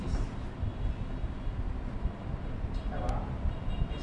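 A constant, uneven low rumble, with a man's voice heard briefly about three seconds in.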